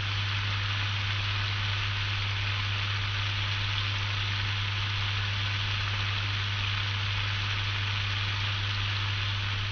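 Spice-coated chicken strips deep-frying in a small pan of hot cooking oil: a steady sizzle. A steady low hum runs underneath.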